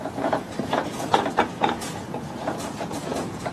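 Havanese puppies' paws and claws pattering on wooden deck boards: faint, irregular clicks and taps, several a second.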